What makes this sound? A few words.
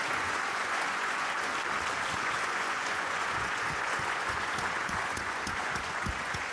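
audience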